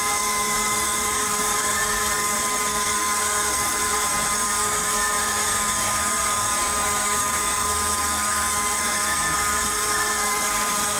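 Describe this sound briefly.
Small CNC router spindle running with a steady high-pitched whine as its bit carves white polystyrene foam.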